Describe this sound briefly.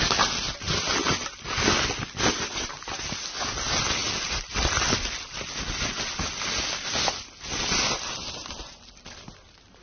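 Bubble wrap crinkling and rustling as it is handled and pulled off a drinks can.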